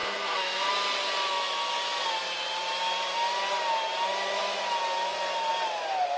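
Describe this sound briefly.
A 70 mm electric ducted fan running steadily, a continuous whine whose pitch dips briefly and comes back several times.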